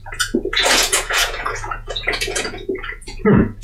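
A plastic snack bag rustling and crinkling in irregular bursts as gummy pieces are taken out of it.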